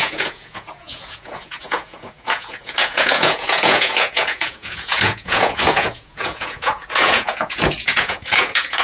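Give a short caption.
Cardboard-and-plastic action-figure packaging being torn open and crinkled by hand.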